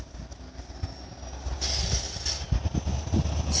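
A road vehicle's rumble and tyre hiss, building up from about two seconds in as it draws near, with soft footsteps on grass before it.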